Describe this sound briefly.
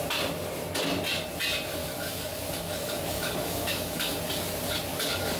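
Parrots' beaks gnawing and pecking at a wooden perch and board, giving irregular sharp clicks and taps.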